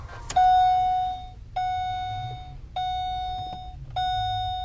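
Holden VE Commodore's in-cabin warning chime sounding repeatedly with the ignition on: a bell-like tone that fades away over about a second, four times at about 1.2 s intervals, after a single click about half a second in.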